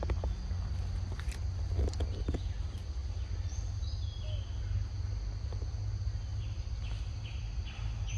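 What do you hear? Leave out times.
Forest ambience: a steady high-pitched insect drone.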